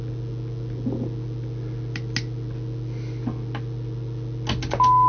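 A low steady hum with a few faint clicks. About five seconds in, the Midland M-Mini CB radio's squelch opens on the test signal, and its speaker gives a loud, steady, single-pitched test tone.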